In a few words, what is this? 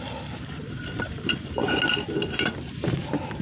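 metal tools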